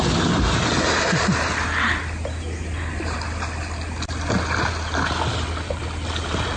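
Water splashing and sloshing with a few light knocks, over a low steady hum.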